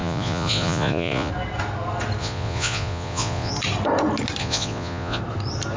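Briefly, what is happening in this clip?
Scattered light clicks and knocks of things being handled.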